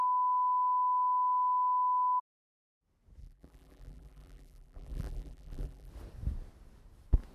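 A steady, pure beep tone like a broadcast test tone, held for about two and a half seconds and cutting off abruptly. After a second of silence, soft, uneven rustling of bedsheet fabric follows, with low bumps and one sharp click near the end.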